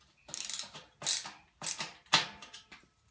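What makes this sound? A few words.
ratcheting screwdriver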